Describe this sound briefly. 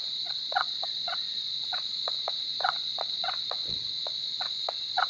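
Dusk chorus: a steady high-pitched insect drone.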